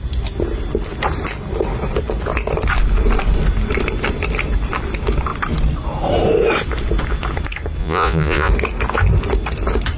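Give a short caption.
Close-miked wet chewing and lip smacking of raw salmon sashimi: a dense run of small sticky mouth clicks.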